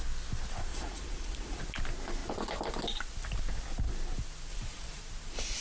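Handling noise of small plastic model-kit parts: irregular light clicks and taps as the parts are turned and pressed in the fingers, busiest about one and a half to two and a half seconds in, over a low hum that fades about one and a half seconds in. A short hiss comes just before the end.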